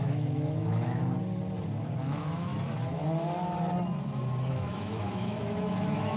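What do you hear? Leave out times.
Engines of several figure-8 race cars (stripped compact cars) running hard at once, their pitches overlapping and constantly rising and falling as the drivers accelerate and back off around the course.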